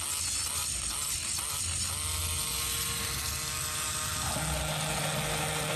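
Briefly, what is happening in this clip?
LEGO Technic gear train and limited-slip differential driven by a small LEGO electric motor: a steady whirr with rattling plastic gear teeth and a whine that rises and settles in pitch several times as the load changes.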